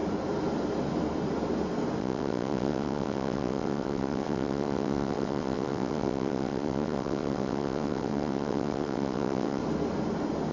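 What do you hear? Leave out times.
Steady drone inside the upper deck of a double-decker bus: the engine running and the body and windows humming, continuing unchanged while the bus stands at a red light.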